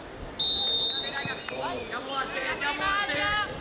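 A referee's whistle blows once, a steady shrill note about half a second long, shortly before a second in. Then players' high-pitched voices shout and call out on the pitch.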